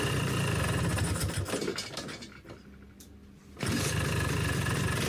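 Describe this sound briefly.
Vespa two-stroke engine with a Polini 221 cylinder kit running.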